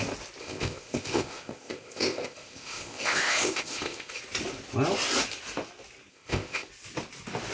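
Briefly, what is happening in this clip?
Cardboard and packaging being handled: irregular rustling, crinkling and sharp knocks as a small cardboard accessory box is opened and its contents pulled out.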